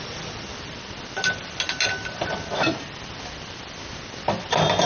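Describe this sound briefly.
Scattered metal clinks and knocks, some briefly ringing: a small cast-iron skillet and a mini iron griddle being moved about on a wire grill grate and handled with a metal spatula.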